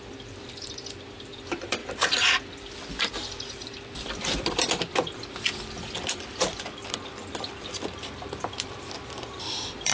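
Scattered light clicks and knocks of metal 3D printer kit parts being handled and fitted: steel rods, a linear bearing block and an aluminium bed carriage plate. A faint steady hum runs underneath.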